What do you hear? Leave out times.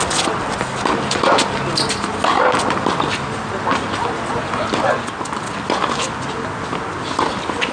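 Tennis balls struck by rackets and bouncing on a hard court during a baseline rally.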